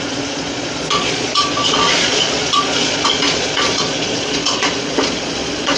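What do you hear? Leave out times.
Tomato-onion masala sizzling as it fries in oil in a pressure cooker.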